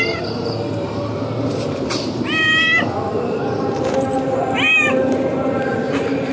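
Domestic cat meowing three times: a short falling meow at the start, a longer, drawn-out one about two seconds in, and a short, loud one about four and a half seconds in.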